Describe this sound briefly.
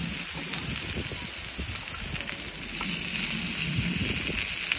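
Meat searing on the hot ribbed plates of an OptiGrill electric contact grill.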